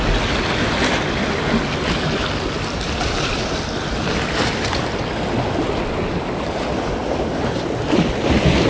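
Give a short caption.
Ocean surf breaking and washing on a sandy beach, with wind buffeting the microphone.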